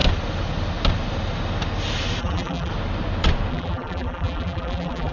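A vehicle engine idling with a steady low rumble, broken by three sharp clicks, the last about three and a half seconds in, with a short hiss between the second and third.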